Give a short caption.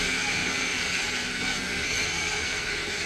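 Snowmobile engine running at cruising speed along a snow trail, with a steady rush of noise.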